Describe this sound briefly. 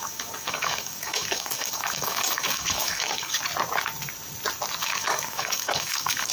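Hands lathering and squeezing a wet bar of conifer soap in a bowl of soapy water and thick foam.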